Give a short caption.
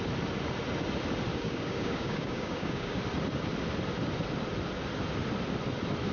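Steady loud rushing noise of wind over the microphone, with a faint steady hum underneath.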